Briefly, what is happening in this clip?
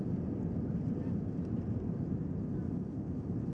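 Airbus A320 cabin noise during the takeoff roll: a loud, steady, deep rumble of the engines at takeoff power and the aircraft rolling down the runway.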